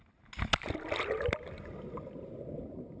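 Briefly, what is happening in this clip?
River water splashing and gurgling close to a camera held at the waterline.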